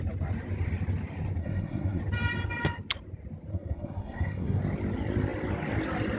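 A vehicle horn toots once, for about half a second, a little over two seconds in, over a steady low background rumble of traffic; a single sharp click follows just after.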